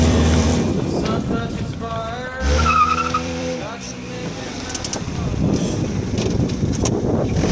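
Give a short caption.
An old Honda Accord's engine revving up and down in several bursts.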